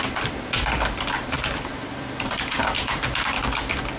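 Typing on a computer keyboard: a run of faint, unevenly spaced keystroke clicks with a short lull midway.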